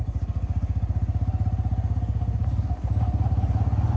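Bajaj Pulsar N160 motorcycle's single-cylinder engine running as the bike is ridden, with steady, even exhaust pulses that grow slightly louder, briefly dipping about three seconds in.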